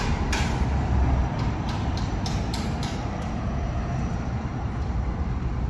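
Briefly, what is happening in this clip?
Outdoor ambience through an open window: a steady low rumble.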